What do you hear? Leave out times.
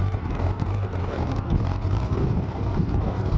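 Ferrari F430's 4.3-litre V8 running loud as the car drives off.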